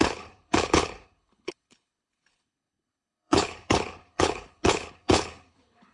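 Pistol fire from a practical shooting stage. There are two quick pairs of shots in the first second, then after a pause of about two and a half seconds, five shots about half a second apart.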